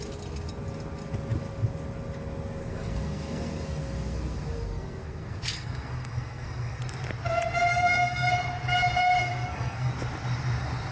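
A whistle gives one steady blast of about two seconds, starting nearly seven and a half seconds in, most likely a steam roller's steam whistle. Before it, steady humming tones fade out about four and a half seconds in.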